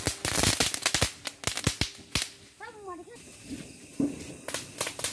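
Firework bursting into crackling sparks: a rapid string of sharp cracks over a hiss, then a person's voice calling out briefly about two and a half seconds in, and more scattered cracks near the end.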